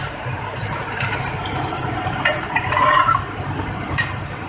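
Metal ladle stirring thick gravy in a metal pot, with about three sharp clinks of the ladle against the pot and a brief scraping stir about three seconds in.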